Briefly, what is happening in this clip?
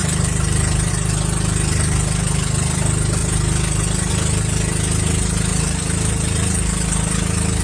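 Engine of a motorized outrigger fishing boat (bangka) running steadily as the boat cruises out to sea, a constant low drone.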